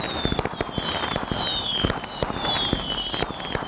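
Fireworks crackling and popping in a dense run, with repeated falling whistles, starting suddenly just after the start.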